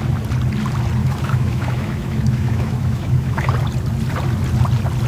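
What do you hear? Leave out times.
Small waves lapping faintly at a sandy shoreline, with scattered little splashes over a steady low hum.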